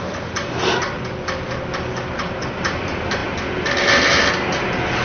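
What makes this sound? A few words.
oven timer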